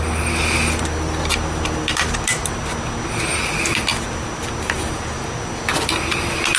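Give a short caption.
Handling noise: scattered sharp clicks and taps as a small aluminium flashlight and its nylon holster are picked up and set down on a wooden table.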